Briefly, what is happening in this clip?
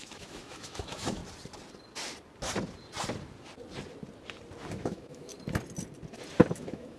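Handling noise of a folding foam sleeping pad being unfolded and laid out on a camp cot: irregular rustles and soft knocks.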